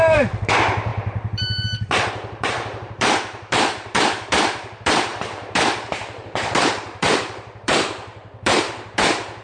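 A shot timer's start beep about one and a half seconds in, then a long string of pistol shots at about two a second, fired in quick pairs and threes with short pauses between targets.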